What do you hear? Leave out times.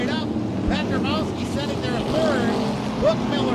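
A field of SST modified race cars running at racing speed, their engines in a dense drone with many overlapping rises and falls in pitch as cars pass and go through the turns.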